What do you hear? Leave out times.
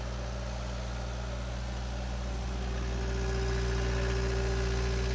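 New Holland LS160 skid steer's diesel engine idling steadily.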